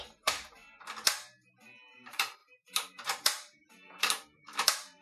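Portable cassette gas stove's piezo igniter clicking repeatedly, about nine sharp clicks at uneven intervals, as the knob is turned again and again. The igniter sparks but the burner does not catch, even on a freshly fitted gas canister.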